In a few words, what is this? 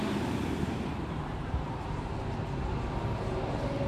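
car exhaust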